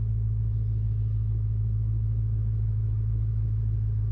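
A 2021 Dodge Charger SRT Hellcat Redeye's supercharged 6.2-litre HEMI V8 idling, a steady low drone heard from inside the cabin.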